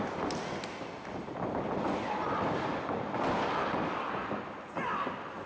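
Live wrestling crowd in a gymnasium, a dense wash of claps and shouts, with several sharp cracks and the loudest crack about three and a half seconds in.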